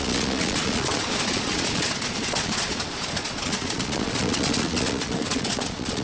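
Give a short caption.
Firework fountains fizzing and crackling on the ground: a dense, steady stream of rapid small pops, with a few sharper cracks scattered through it.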